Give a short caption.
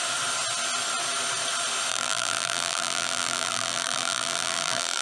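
Vevor portable metal-cutting bandsaw running on its slowest speed setting, its blade cutting slowly through 10 mm thick steel flat bar under the saw's own weight: a steady hiss with a few steady high tones.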